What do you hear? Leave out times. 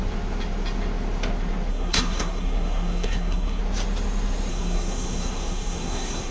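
Steady low mechanical hum with a few sharp metallic clicks from the parts of a manual capsule filling machine being handled.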